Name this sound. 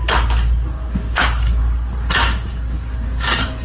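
knocks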